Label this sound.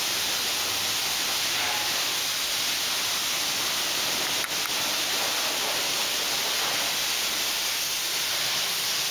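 water spray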